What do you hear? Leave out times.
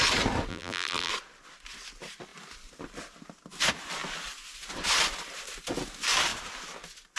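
Snow shovel cutting into, scraping and scooping packed, deep snow, with irregular crunching strokes and thuds as blocks are lifted and thrown. The strokes come thick and fast.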